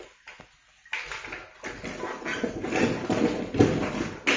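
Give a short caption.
Plastic toys clattering and rustling as a toddler rummages through a basket of toys.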